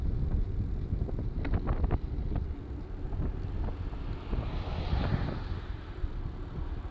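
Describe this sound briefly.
Wind buffeting the microphone of a camera mounted on a moving bicycle, with scattered clicks and rattles over the road surface.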